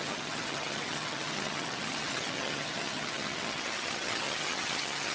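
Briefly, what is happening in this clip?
Steady loud rush of a waterfall and of a shallow stream running over rocks below it, a constant roar of water with no breaks.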